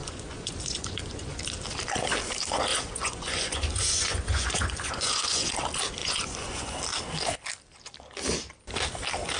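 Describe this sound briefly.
Close-miked eating: biting and chewing crispy honey-glazed fried chicken and chewy tteokbokki, with many sharp crunches and wet mouth clicks.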